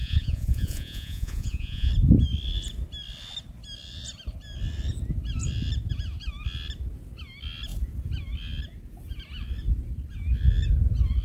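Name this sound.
bird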